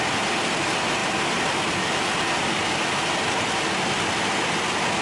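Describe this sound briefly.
Drying blowers of a WashTec SoftWash gantry car wash running, a loud steady rush of air with a faint fan hum in it, during the final drying stage of the wash.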